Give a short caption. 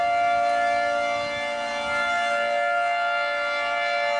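Outdoor tornado warning siren sounding a steady tone that holds its pitch, with several notes heard together, signalling a tornado warning.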